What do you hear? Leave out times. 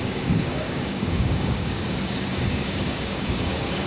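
Steady low background rumble.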